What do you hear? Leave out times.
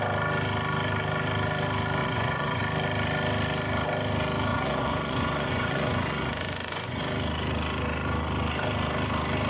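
Scroll saw running steadily, its fine blade going rapidly up and down as it cuts a thin wooden puzzle piece.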